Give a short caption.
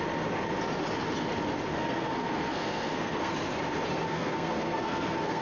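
London Underground Metropolitan line A stock train standing at a subway platform, its equipment giving a steady hum with a thin high tone.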